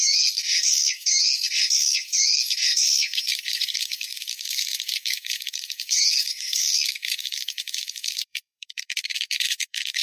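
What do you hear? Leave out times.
Swiftlet call recording, a 'suara panggil' lure track played to draw swiftlets into a nest house.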